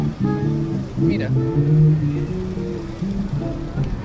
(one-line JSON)
{"title": "Feria Tristan Narvaja, Montevideo, Uruguay - mercadillo y guitarra", "date": "2011-03-25 13:21:00", "description": "We are wondering about the fleemarket of tristan narvaja. accompanied by a guitar player and his soft tunes. I like the transparent curtain.", "latitude": "-34.90", "longitude": "-56.18", "altitude": "23", "timezone": "America/Montevideo"}